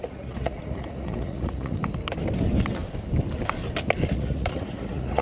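Inline skates rolling and striding on a hard rink surface, close up, with a steady low rumble. Sharp clicks come now and then from a hockey stick handling the puck.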